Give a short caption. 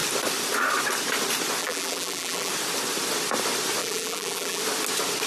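Drawing tools being set down and moved about on a paper-covered wooden workbench.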